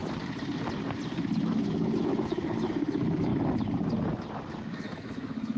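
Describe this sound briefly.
Helicopter rotor and engine running, a steady loud chopping noise.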